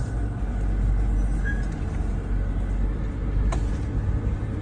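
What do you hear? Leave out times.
Toyota Land Cruiser driving, heard from inside the cabin: a steady low rumble of engine and road noise.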